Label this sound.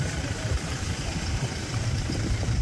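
vehicle engine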